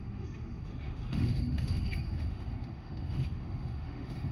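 Inside a moving double-decker bus: a steady low rumble of engine and road noise, with a few light rattles from the bus's fittings about one and a half seconds in.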